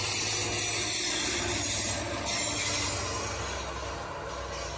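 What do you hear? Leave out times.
GO Transit bilevel passenger train passing close by: a steady run of wheels on rails, with the low hum of the diesel locomotive pushing at the rear underneath it.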